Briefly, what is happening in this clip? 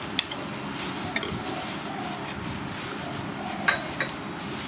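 A metal ladle stirring a saucy dish in a metal pot, clinking and scraping against the pot in irregular knocks over a steady hiss.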